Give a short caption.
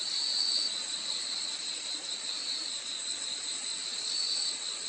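Crickets chirping in a continuous chorus: a steady, very high-pitched trill over a lower, rapidly pulsing chirp.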